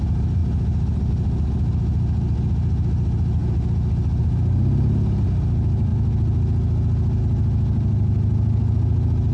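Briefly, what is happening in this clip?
Volkswagen Fusca (Beetle)'s air-cooled flat-four engine running while the car is driven, heard from inside the cabin.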